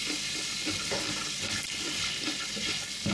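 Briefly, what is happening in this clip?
Diced carrots, leeks and celery sizzling steadily as they sweat in olive oil in a frying pan.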